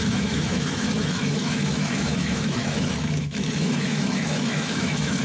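Silicon carbide sharpening stone being rubbed over a glass lapping plate in a wet slurry of loose coarse grit: a continuous gritty grinding, the stone's face being flattened. It breaks off briefly about three and a half seconds in.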